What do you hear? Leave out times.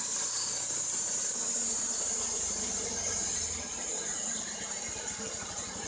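Wood-Mizer LT-15 band sawmill cutting through a pine log, its Kohler Pro-15 petrol engine running under load while the band blade gives a high, steady squeal.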